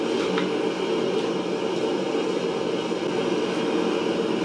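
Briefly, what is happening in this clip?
Blacksmith's hammer striking hot chisel steel on an anvil while drawing it out.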